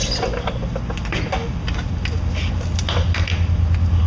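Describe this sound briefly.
Scattered light clicks and taps of metal parts and wires being handled in a sterndrive gimbal housing, as the old trim sender wires are pulled out.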